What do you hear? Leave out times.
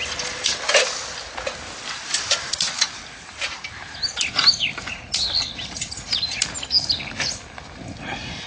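Scattered sharp clicks and knocks with soft rustles in between: camp gear being handled while a small battery-fan turbo camp stove is set up for tea.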